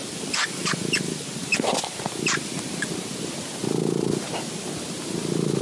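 Domestic cat purring: a low rumble that swells with each breath, about every second and a half, in the second half. Several sharp clicks or scuffs come in the first three seconds.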